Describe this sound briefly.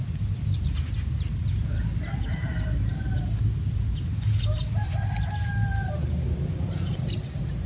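Chickens calling in the background, with about four drawn-out calls spread through.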